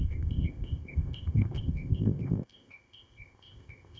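A songbird repeating short chirping notes that alternate between a higher and a lower pitch, a few a second, over a low rumbling noise that cuts off suddenly about two-thirds through.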